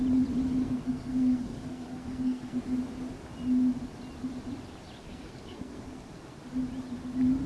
Lithuania, Klykiai, wind in the bottle
on a hill, wind singing in the empty bottle
10 June 2011, ~15:00